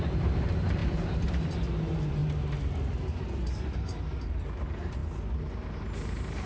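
Volvo B10BLE bus's rear-mounted six-cylinder diesel running under way, heard from inside the passenger saloon as a steady low drone. Its engine note holds for about three seconds, then fades as the bus eases off, and a short hiss comes near the end.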